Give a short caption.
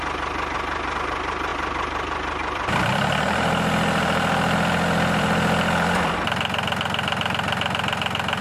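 Tractor engine running steadily.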